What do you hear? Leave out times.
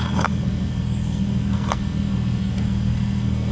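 Jeep TJ engine idling steadily while the Jeep sits stopped on the hill.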